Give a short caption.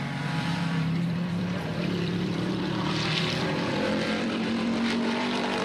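Several pickup race trucks' engines running hard around an oval track. The pitch rises and falls repeatedly as the trucks accelerate down the straights, lift for the turns and pass by.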